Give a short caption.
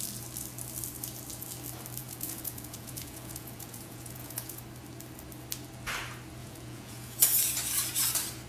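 Metal cooking tools and ceramic plates clinking and clattering on a steel teppanyaki griddle counter.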